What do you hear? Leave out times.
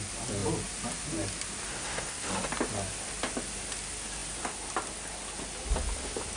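Socca batter sizzling in its metal pan in a wood-fired oven, a steady hiss with scattered crackles from the embers.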